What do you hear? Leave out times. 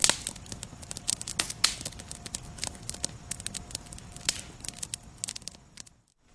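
Wood fire of thin split kindling crackling, with sharp irregular pops, several of them loud.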